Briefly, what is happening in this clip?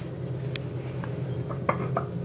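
A small white bowl handled in a porcelain bathroom sink: a few light clicks.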